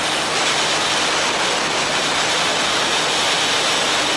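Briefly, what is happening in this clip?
Steady rushing of air over the onboard camera of an RC model plane in flight, with a faint low hum that wavers slightly in pitch.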